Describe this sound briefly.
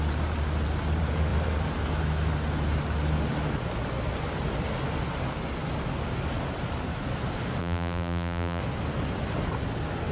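Steady, loud rushing noise with no distinct events.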